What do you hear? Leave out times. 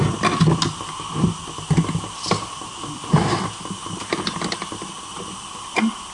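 Scattered light metallic clicks and knocks as the gear shafts, gears and hand tools of an opened Peugeot–Citroën manual gearbox are handled, with a faint steady hum behind.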